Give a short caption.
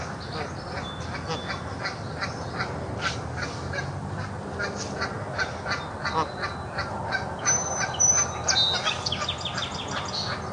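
Birds calling around a pond: many short, quickly repeated chirps and calls.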